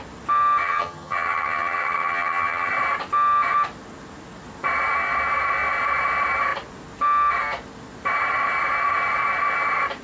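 1200-baud AFSK packet radio data bursts heard over a radio's speaker: hissing two-tone modem bursts of about two seconds each. Each is followed by a shorter, louder burst, in a repeating back-and-forth exchange as the shell output is sent over the link.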